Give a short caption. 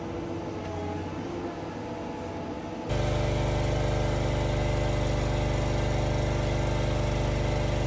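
A self-propelled feed mixer wagon's engine and cutter head working into a pile of feed. This gives way to a louder, steady machine hum with a deep drone, heard while milk is pumped through a hose into a calf trough.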